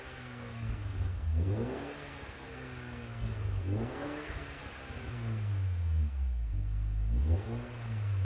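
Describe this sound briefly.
Mini Cooper S Clubman's turbocharged four-cylinder engine through a Supersprint aftermarket exhaust with twin tailpipes.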